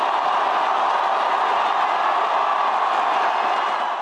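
Large crowd of football fans cheering in celebration, a steady, loud wall of crowd noise.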